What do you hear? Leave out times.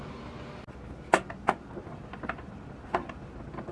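Small plastic and metal parts of a toy model truck clicking and tapping as they are handled and fitted onto the chassis: about six sharp, irregular clicks over a steady low hiss.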